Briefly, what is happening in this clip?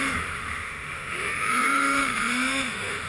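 Two-stroke snowmobile engine running at a steady pitch under way.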